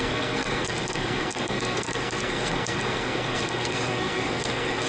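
Folded paper modules of an origami bracelet rustling and crackling softly in the fingers as a folded paper tail is pushed into a loop: a scattering of faint, crisp ticks.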